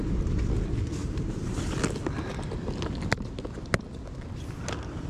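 Wind rumbling on the microphone over the surf of an ocean beach, with a few sharp clicks.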